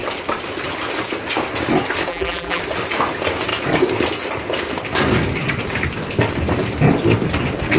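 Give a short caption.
A group of domestic piglets grunting in short calls while they feed, over a steady patter of small clicks from their snouts and trotters on the concrete floor.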